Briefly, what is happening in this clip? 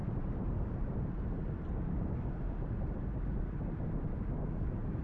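Steady rushing wind buffeting the action camera's microphone while riding a road bike, a loud, even low-pitched rumble.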